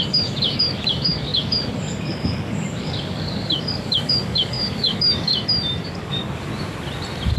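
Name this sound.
songbird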